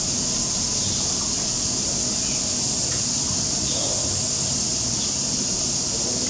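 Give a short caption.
A steady high-pitched hiss that holds unchanged throughout, with a few faint scattered ticks.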